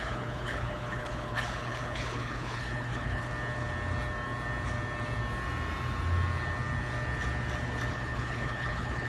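Corded electric hair clipper running with a steady buzz as it cuts hair, with a few faint clicks.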